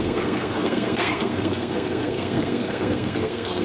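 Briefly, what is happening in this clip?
Water poured from a bowl into a wok of simmering fish curry, splashing into the sauce.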